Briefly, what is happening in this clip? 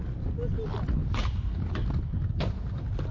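Aggressive inline skate wheels rolling over concrete ramps, with heavy wind rumble on the microphone and scattered sharp clacks of the skates striking the surface.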